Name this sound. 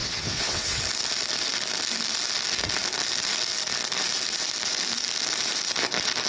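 welding arc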